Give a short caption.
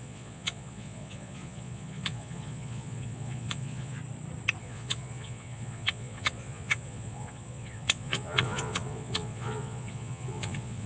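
Close-up mouth sounds of eating ripe mango straight from the skin.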